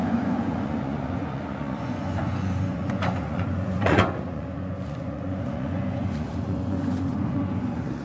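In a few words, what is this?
excavator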